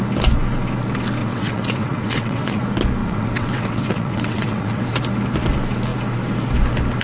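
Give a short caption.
Steady low hum, with faint scattered clicks and light rustling from small objects being handled.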